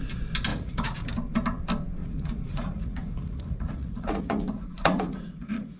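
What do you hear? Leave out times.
Screwdriver driving and snugging the screws that hold the upper burr holder of a Mythos Basic espresso grinder: an irregular run of small metallic clicks and scrapes.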